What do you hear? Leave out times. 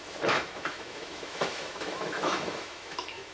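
Several sharp knocks and bumps.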